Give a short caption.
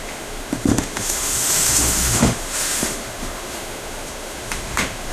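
A miniature dachshund puppy and a teacup Yorkshire terrier play-wrestling on a blanket: scuffling and rustling with a few sharp thumps.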